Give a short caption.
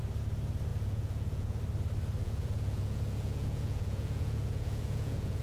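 Towboat engine running steadily at speed under wind on the microphone and the rush of the boat's wake.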